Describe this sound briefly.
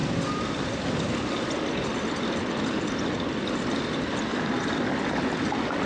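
Rush-hour city street traffic heard from a moving bicycle: a steady, even din of passing vehicles, with no single sound standing out.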